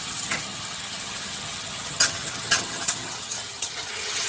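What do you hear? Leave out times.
Ground onion, ginger and garlic paste sizzling steadily in hot oil in a kadhai, with a steel spatula now and then scraping and clicking against the pan.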